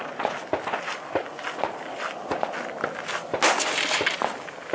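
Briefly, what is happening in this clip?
Gunfire at a shooting match.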